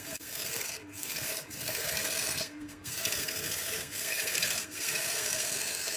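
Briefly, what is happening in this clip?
Wood lathe turning a wooden cylinder while a hand-held turning chisel cuts it: a continuous rasping scrape broken by many brief gaps, over the steady hum of the lathe motor.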